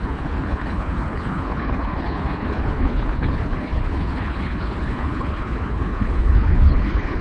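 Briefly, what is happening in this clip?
Four-engine Airbus A340-313 airliner taxiing, its jet engines giving a steady rushing noise, with occasional gusts of wind on the microphone.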